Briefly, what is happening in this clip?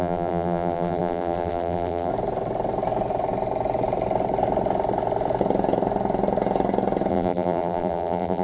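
Electric vacuum pump running with a steady hum as it draws the air out of a sealed container, lowering the pressure until room-temperature water boils.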